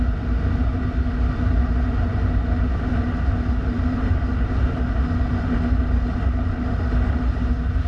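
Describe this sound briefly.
Yamaha Xenter 150cc scooter's single-cylinder four-stroke engine running at a steady cruise with an even drone. Loud rumbling wind buffets the helmet-mounted camera.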